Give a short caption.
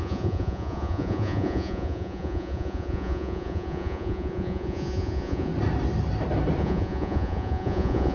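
Interior running sound of a JR East E233-5000 series electric commuter train under way.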